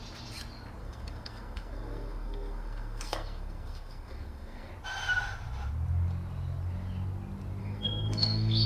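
Plastic Lego Technic parts of a model chassis being handled and refitted, with a sharp click about a third of the way in. A few short, high bird chirps come near the end.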